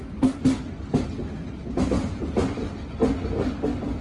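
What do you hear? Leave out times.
Snälltåget passenger coaches rolling slowly past.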